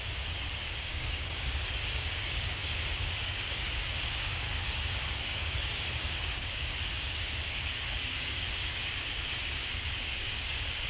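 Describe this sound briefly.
Thousands of common starlings leaving their reedbed roost at dawn.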